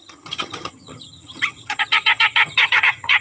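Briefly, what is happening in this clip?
A caged cucak jenggot (grey-cheeked bulbul) calling in four bouts of quick, sharp repeated notes, with short pauses between bouts. It is a young untrained bird that has just begun to call regularly.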